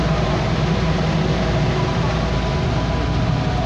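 Steady machine hum and even rushing noise from an electric corn-roasting rotisserie and its exhaust fan running without a break.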